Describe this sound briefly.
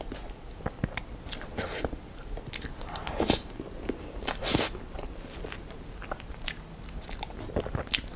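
Close-up eating sounds of cream cake: chewing with many small mouth clicks and smacks, and a spoon cutting into and scooping the soft cake.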